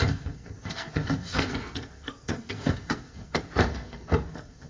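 Irregular light knocks and clicks, several a second, growing fainter near the end.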